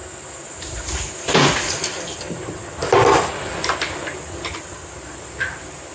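Two sharp knocks of hard objects being handled in a kitchen, about a second and a half apart, with a few lighter taps around them.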